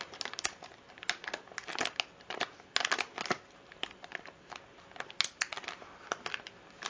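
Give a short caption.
Plastic LEGO minifigure blind bag crinkling and crackling as it is handled and pulled open.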